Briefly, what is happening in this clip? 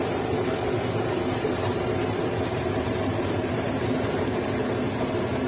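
A steady low mechanical hum that does not change, like a fan or motor running, with no distinct knocks or clicks.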